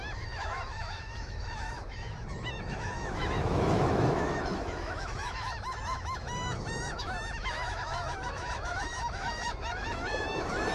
Cumberland County, NJ, USA - migratory shorebirds
Delaware Bay location (Fortescue, NJ); a sectioned off (protected)beach area for birds migrating up the eastern coast of the USA.
22 May 2017, ~17:00